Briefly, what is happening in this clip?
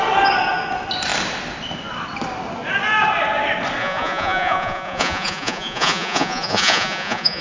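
Indoor ball hockey play on a gym floor: repeated sharp clacks of sticks hitting the ball and the floor, echoing in the hall, with players' voices calling out at times.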